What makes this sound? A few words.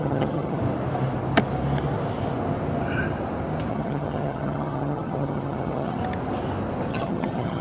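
rumble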